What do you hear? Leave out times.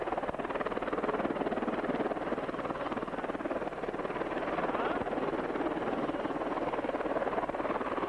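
Sikorsky S-64 Skycrane heavy-lift helicopter overhead, its rotor and twin turbine engines running with a steady, loud noise.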